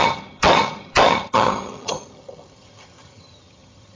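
Big hammer striking a Jeep's stuck steering pitman arm, which is under tension from a pitman arm puller, to shock it loose: about four hard metal-on-metal blows half a second apart, each ringing briefly, the last one weaker.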